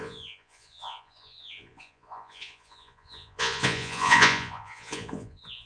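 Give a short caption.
A metal skimmer scraping and knocking against a steel stockpot in bouts as boiled chicken feet are scooped out, with water splashing and dripping back into the pot and the feet dropping into a plastic colander.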